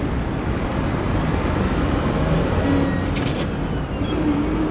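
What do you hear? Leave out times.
Street traffic at a busy intersection: motor vehicles passing with a steady rumble of engines and tyres.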